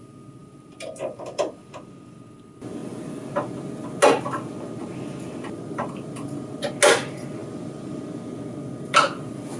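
Light clicks of a metal mounting bracket and a screwdriver against a printer's steel frame as the bracket is fitted and screwed in: a few soft clicks at first, then three sharper clicks a few seconds apart.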